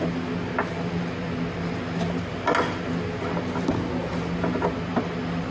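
A few light clicks and taps of small parts being handled during hands-on repair work. The loudest is a short rattle of clicks about two and a half seconds in. A steady background hum runs underneath.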